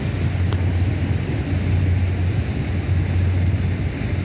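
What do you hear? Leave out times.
Tower swing ride running.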